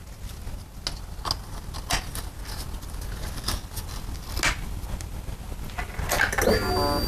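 Scattered clicks and taps from working on a Triumph Tiger 800 motorcycle. Near the end, the ignition comes on: a short rising sound, then a steady high whine and a low hum set in.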